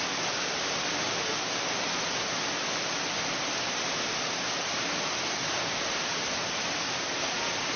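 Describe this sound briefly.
Steady hiss of rain falling.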